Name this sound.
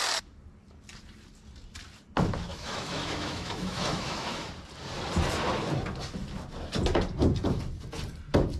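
jigsaw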